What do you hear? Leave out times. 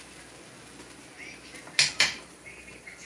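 Metal spoon and glass pot lid clinking against a cooking pot while white rice is stirred.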